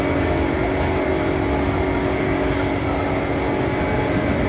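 A steady mechanical hum from an unseen machine, even and unchanging, with a brief high chirp about two and a half seconds in.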